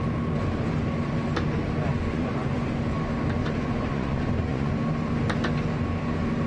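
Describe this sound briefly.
Bus engine and road noise heard from inside the cab while driving on a wet road.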